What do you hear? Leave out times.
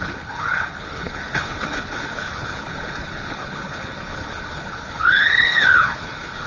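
Steady rushing noise of the Groove Rider fairground ride in motion, heard from a rider's seat.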